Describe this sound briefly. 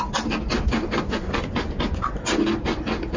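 Close-miked eating of fried food.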